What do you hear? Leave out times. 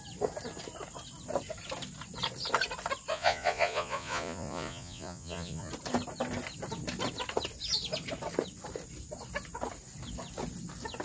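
A flock of native chickens clucking in many short, scattered calls as they gather around a bowl of feed.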